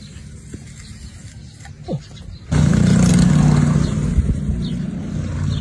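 A motor vehicle engine running steadily with a low hum. It comes in suddenly about two and a half seconds in and stays loud, over a quieter outdoor background before it.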